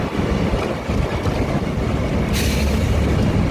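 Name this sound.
truck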